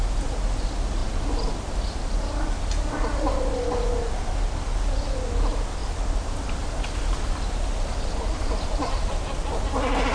Hayashi, Ritto City, Shiga Prefecture, Japan - Great Cormorants Nesting
Great cormorant colony along a river in rural Japan. Recording ends at 13:00 as a distant factory siren announces the end of lunch break. Recorded with EM172 stereo mics attached to a large tree, Sony ECM M10 recorder.